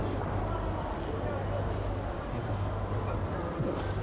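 Indoor train-station ambience: a steady low hum under a faint, even wash of background noise.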